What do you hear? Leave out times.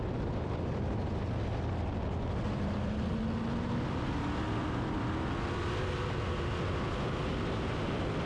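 Onboard sound of a 305 winged dirt sprint car's small-block V8 running at speed, loud and steady, its pitch rising and falling as the car goes around the track.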